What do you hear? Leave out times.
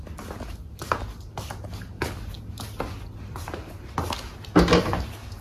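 Footsteps in slippers on a wooden floor: irregular soft knocks and scuffs.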